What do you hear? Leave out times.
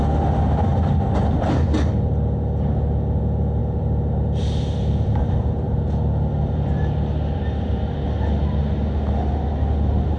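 Rubber-tyred MP05 metro train running through a tunnel, a steady low rumble.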